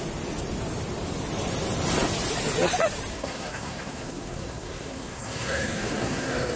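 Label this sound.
ocean waves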